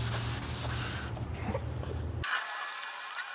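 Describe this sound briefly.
Hand sanding cured body filler on a car door with 180-grit sandpaper on a flat sanding block: a steady back-and-forth rubbing scrape of paper on filler.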